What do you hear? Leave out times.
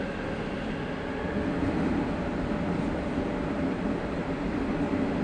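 Hanshin 9000 series electric train accelerating, heard from inside the car.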